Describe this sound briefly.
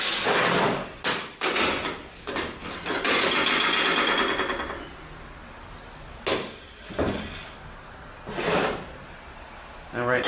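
4L80E overdrive clutch plates (steel plates and friction discs) being handled and set down on a steel workbench: irregular sharp metal clinks and clatter.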